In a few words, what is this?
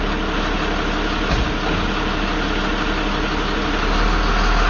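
truck engine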